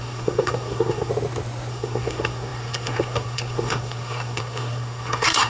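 Small PH1 Phillips screwdriver turning out a laptop screen-bezel screw: faint, irregular clicks and light scrapes of the metal tip in the screw head, with one sharper click about three and a half seconds in. A low steady hum runs underneath.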